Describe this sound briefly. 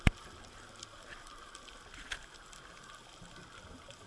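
Underwater sound of a scuba diver breathing through a regulator.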